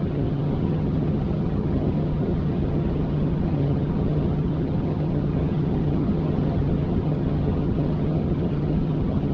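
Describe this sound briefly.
Car driving at highway speed: a steady, low rumble of tyre and engine noise that stays even throughout.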